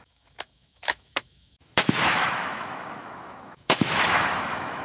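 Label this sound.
rifle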